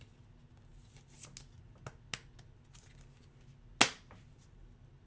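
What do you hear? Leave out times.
Hockey trading cards being flipped through and set down by hand: a few light card flicks and clicks.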